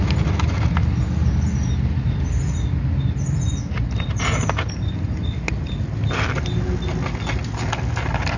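Cats chewing dry kibble at close range: irregular crisp crunches, thickest in the second half, over a low steady rumble.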